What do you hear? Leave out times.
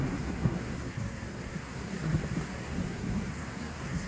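Heavy thunderstorm rain pelting the car's roof and windshield, heard from inside the car.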